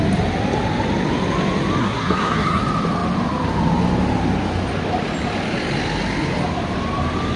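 Emergency vehicle siren wailing, its pitch rising and falling smoothly in slow cycles of about five seconds, over a low street traffic rumble.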